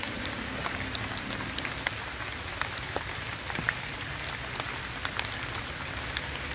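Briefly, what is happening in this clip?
Steady rain falling through a tree canopy: an even hiss dotted with many small drop ticks.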